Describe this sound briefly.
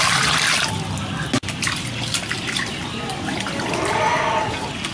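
Water splashing and dripping in a large aluminium basin as vegetables are swished and rinsed by hand, in short irregular splashes.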